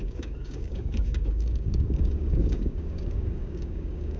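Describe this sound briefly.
Off-road vehicle driving over a rough dirt track: a steady low rumble from engine and tyres, the engine note rising and falling with the throttle.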